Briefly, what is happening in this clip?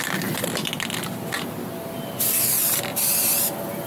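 An aerosol spray-paint can shaken hard.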